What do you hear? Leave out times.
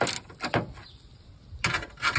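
Ratchet wrench clicking in short, irregular runs as bolts on the air-filter mounting plate are turned.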